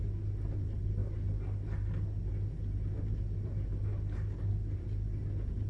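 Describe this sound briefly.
Dishwasher running mid-cycle: a steady deep hum from the motor and pump, with short irregular splashes of water spraying against the dishes.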